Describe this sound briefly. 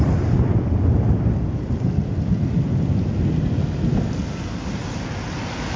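Thunder rolling.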